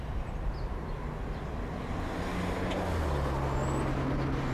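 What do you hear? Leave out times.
A motor vehicle going by.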